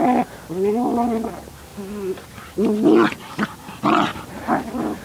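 Bichon and Sprocker puppies growling and barking as they play-fight, with short sharp barks about two and a half and three and a half seconds in.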